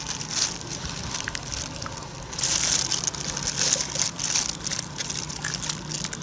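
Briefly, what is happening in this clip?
A plastic bag crinkling and rustling in the hand while tilapia are worked out of a gill net and put into it.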